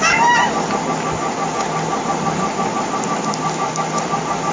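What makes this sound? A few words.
baby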